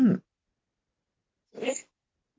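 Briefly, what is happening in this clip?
Three short vocal sounds, the last one falling in pitch.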